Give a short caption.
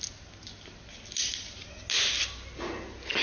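Hand work on a leather knife sheath in short cut-together pieces.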